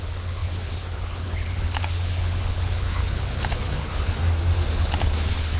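Wind rumbling on the microphone, with three short sharp clicks about a second and a half apart.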